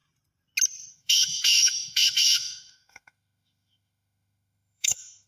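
Black francolin calling: a rasping, high phrase of about five short clipped notes, given twice, about a second in and again near the end.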